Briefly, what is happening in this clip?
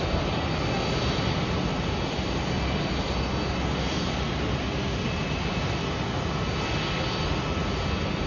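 Jet airliner engines running on the apron: a steady, even rush with a faint high whine, holding level without rising or falling.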